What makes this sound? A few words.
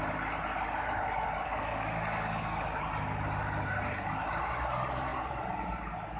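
tractor engine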